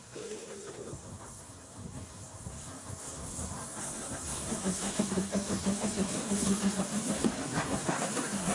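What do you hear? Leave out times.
Stroudley A1X 'Terrier' 0-6-0T steam tank locomotive approaching and running past under steam.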